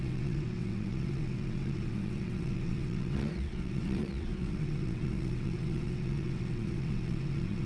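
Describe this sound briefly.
Triumph three-cylinder motorcycle engine idling steadily at a fast warm-up idle of about 1650 rpm while its throttle bodies are being balanced.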